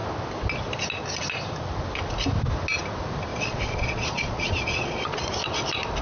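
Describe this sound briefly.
Steel lawnmower cutting blade and its metal blade holder being handled and slid apart by gloved hands: continuous scraping and rubbing of metal on metal with a scatter of sharp clinks.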